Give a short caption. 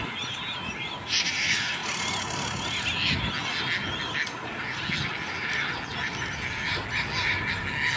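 Many birds calling over one another in a continuous, overlapping chorus.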